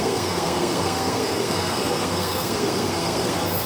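Metal shaper running, its ram stroking back and forth as the cutter takes a slow cut in tough steel. A short high hiss recurs about every second and a quarter in the second half.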